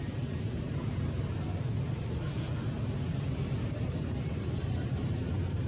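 Steady low rumble of outdoor background noise with a faint high hiss, unchanging throughout.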